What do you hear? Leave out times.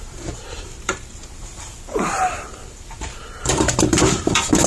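Electric fence charger arcing across a rusty spot.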